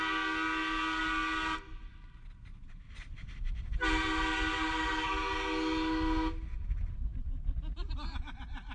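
Truck-mounted train horn blasting twice, each blast about two seconds long and sounding a chord of several steady tones.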